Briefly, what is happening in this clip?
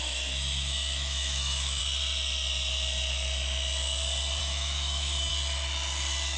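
Handheld electric polisher running steadily, its hard foam pad spinning on polishing paste over a scratched boat hatch window: a steady motor hum and whine.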